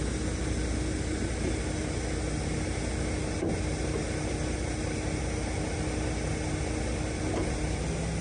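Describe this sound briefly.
Heavy wrecker tow truck's diesel engine idling steadily, with three short knocks.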